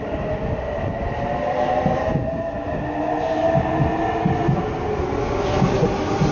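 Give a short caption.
Electric commuter trains on the Odakyu Line: wheels clacking rapidly over rail joints and points.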